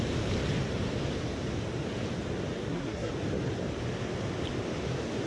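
Rough ocean surf breaking against rocks: a steady rush of water noise, with wind on the microphone.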